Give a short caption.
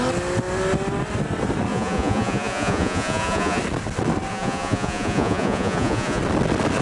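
Several sports car engines revving hard as cars accelerate past one after another.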